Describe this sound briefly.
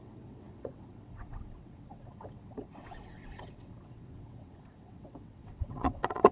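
Scattered knocks and clatters on a bass boat as an angler fights a hooked fish on a bent rod.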